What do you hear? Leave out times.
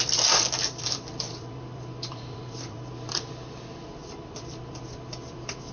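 Stack of trading cards being flipped through and sorted by hand.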